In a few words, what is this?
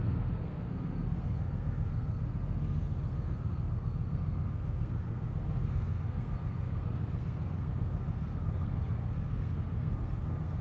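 truck engine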